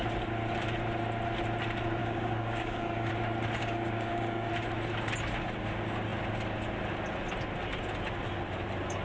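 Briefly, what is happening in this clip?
Goggomobil's air-cooled two-stroke twin engine running under way, heard inside the small car's cabin.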